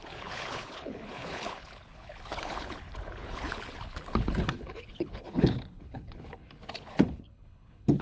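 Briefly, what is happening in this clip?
Kayak on the water.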